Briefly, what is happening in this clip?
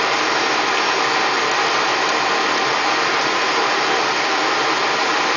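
Arizer Extreme Q vaporizer's built-in fan running steadily on high speed, blowing vapor into a plastic balloon bag. A few brief rustles of the bag's plastic break in.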